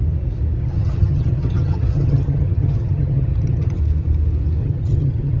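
Steady low rumble of outdoor street background noise, even and unbroken.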